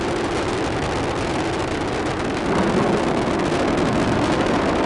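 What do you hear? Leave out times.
Space Shuttle Discovery's rocket engines and solid rocket boosters during ascent.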